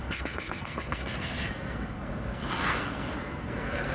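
A quick run of about nine scratching strokes in just over a second, then a softer rustle about three seconds in.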